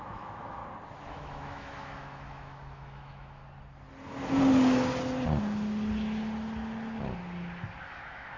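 Audi SQ5's turbocharged V6 petrol engine, heard as the car drives past on the road: the engine note and tyre rush build to a peak about four and a half seconds in, then the engine pitch drops in two steps as it pulls away and fades.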